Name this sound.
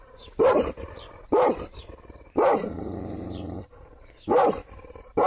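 dog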